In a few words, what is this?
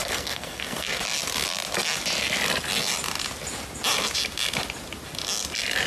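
strap buckle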